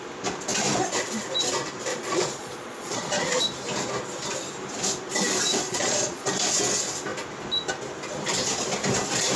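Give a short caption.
Kitchen handling sounds: irregular rustling, clatter and knocks as the noodles are got ready for cooking.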